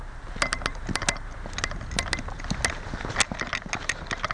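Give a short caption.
Footsteps and rustling through dry grass and brush.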